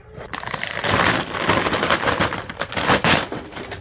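Plastic packaging crinkling and rustling as a fabric hay net is unwrapped and pulled out. It starts about half a second in and goes on as a dense run of crackles.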